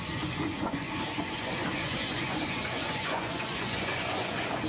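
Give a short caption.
Bulleid Battle of Britain class steam locomotive 34081 '92 Squadron' running with steady steam and exhaust noise.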